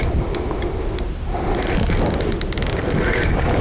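Spinning reel's drag clicking in quick, irregular ticks as a hooked lake trout pulls line off against it while the handle is cranked. The drag is set a little loose. The clicking gets busier about halfway through.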